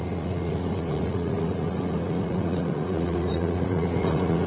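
Motor grader's diesel engine running steadily as the machine drives toward the listener, slowly growing a little louder.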